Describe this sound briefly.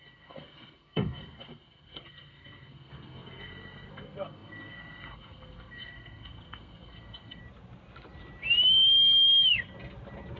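Vehicle driving, heard from inside the cab: a steady low rumble of engine and tyres.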